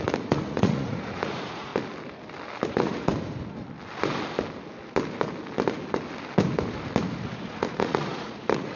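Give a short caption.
Fireworks display: aerial shells bursting in a continuous barrage.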